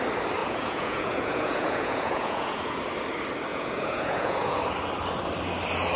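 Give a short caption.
Road traffic passing close by: a steady rush of tyres and engines that swells and fades slowly as cars go past.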